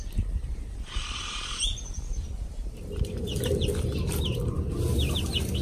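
Backyard hens clucking and calling: a series of short high chirps, then a drawn-out wavering call near the end.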